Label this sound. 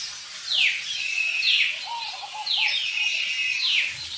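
bird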